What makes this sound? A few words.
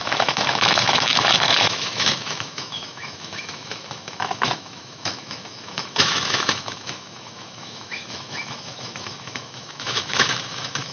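forest ambience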